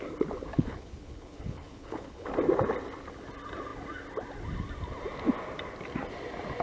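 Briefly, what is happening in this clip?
Water splashing and sloshing as a hooked pike thrashes at the surface beside the boat.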